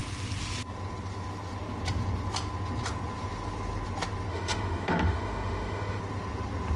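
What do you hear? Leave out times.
Chicken pieces sizzling in a frying pan over a steady low hum.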